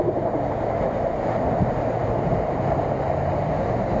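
Toyota Tundra pickup's engine running steadily under load as the truck ploughs through deep mud and water, with the sound of churning mud and splashing.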